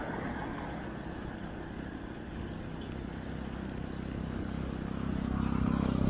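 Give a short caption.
A motor vehicle engine running steadily with road noise.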